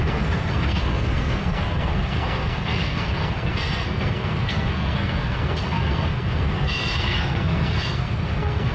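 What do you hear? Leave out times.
Railroad cars of a passing train rolling by: a steady rumble of wheels on track, with brief wheel squeals now and then.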